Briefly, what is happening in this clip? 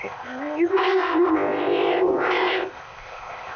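Wild animals calling: two long calls held at a steady pitch, the first ending in a sharp upward glide.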